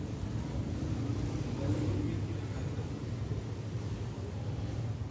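Road traffic with a steady low engine hum running throughout, and faint voices about two seconds in.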